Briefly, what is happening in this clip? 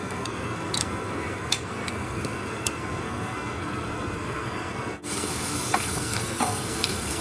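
Potato cubes sizzling as they brown in a stainless steel frying pan, with sharp clicks of metal tongs knocking on the pan as the pieces are turned.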